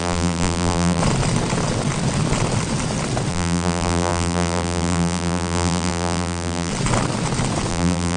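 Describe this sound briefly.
Steady low rumble of a bicycle's tyres on a tarmac path, with wind buffeting the microphone of the bike-mounted camera and a few small knocks along the way.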